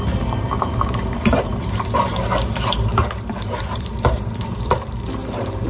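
Eggs frying in hot oil in a pot, a steady sizzle, with a spatula scraping and knocking against the pot about once a second as the eggs are stirred and broken up.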